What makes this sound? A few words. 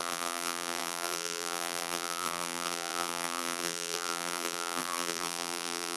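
hammer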